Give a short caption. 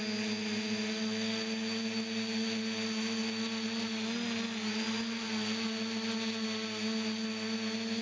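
RC quadcopter's motors and propellers buzzing steadily, heard up close from the camera mounted on the quad. The pitch dips briefly and recovers a few times as the throttle changes.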